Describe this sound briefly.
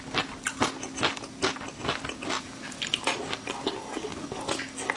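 Close-miked chewing of crunchy food: a dense run of quick crackling clicks from the mouth, with a steady low hum underneath.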